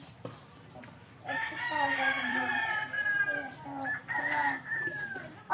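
A rooster crowing: one long call of about two seconds, starting one and a half seconds in, followed by a shorter call about a second later.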